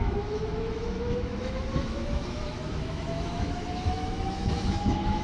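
Electric commuter train pulling away from the platform. Its traction motors give a whine that rises steadily in pitch as it picks up speed, over a low rumble and a few knocks from the wheels.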